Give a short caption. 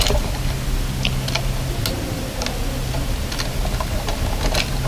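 Scattered light clicks and taps of a Lomography LC-A+ camera body and its parts being turned and handled in the fingers during a repair.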